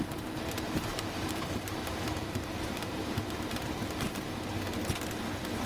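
Cessna 172's piston engine idling with the propeller turning slowly, heard inside the cabin as a steady low drone with scattered sharp ticks.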